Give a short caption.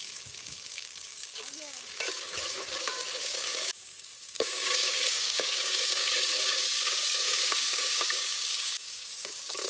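Food sizzling as it fries in a pan, with a spoon stirring and scraping against the pot in scattered clicks.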